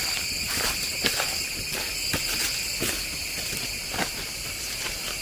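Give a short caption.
Steady shrill chorus of forest insects, several high tones held without a break, with scattered light footstep crunches on a dirt trail.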